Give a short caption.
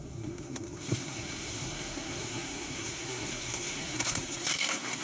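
Water spray from a NuStar soft-touch automatic car wash starting to pelt the car, heard from inside the cabin as a steady hiss over a low hum.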